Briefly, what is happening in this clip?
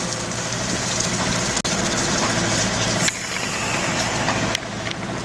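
A heavy Linde diesel forklift's engine running steadily.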